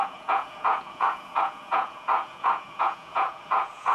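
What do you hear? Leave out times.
Zimo DCC sound decoder with a Youchoos steam sound file, in an OO gauge model of an LMS Princess Coronation class Pacific, playing steam exhaust chuffs through the model's small speaker as the locomotive runs at speed.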